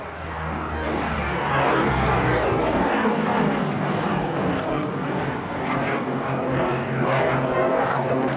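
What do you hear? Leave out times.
A P-38 Lightning fighter's twin Allison V-12 engines as the aircraft flies past.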